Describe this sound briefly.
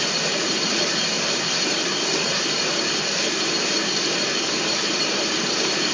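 Metal lathe turning a steel bushing made from old oil-well drill stem. The machine runs steadily.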